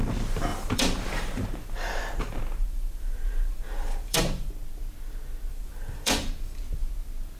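An empty glass bottle knocking sharply against a tabletop three times as it is handled, with soft rustling of clothing and the sofa between.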